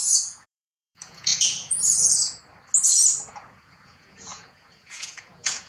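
Baby long-tailed macaque crying in a string of shrill, high-pitched screeches of uneven length, the loudest in the middle.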